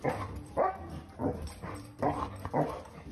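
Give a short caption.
A dog barking repeatedly: about ten short barks at an uneven pace.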